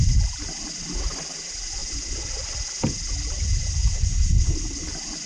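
Kayak being paddled on a slow river, with wind buffeting the microphone over a steady high hiss and a single sharp click about three seconds in.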